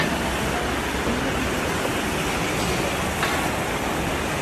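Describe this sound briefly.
Steady hiss of food sizzling and steaming in a giant cooking pot heaped with carrots and chickpeas.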